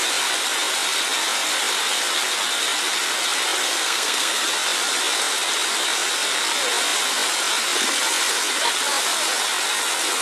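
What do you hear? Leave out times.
Steady rushing hiss of fast-flowing flash-flood water pouring across a road.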